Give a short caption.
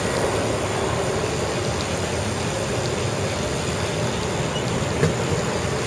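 Steady rushing of wind on the microphone and road noise while riding a bicycle across a bridge.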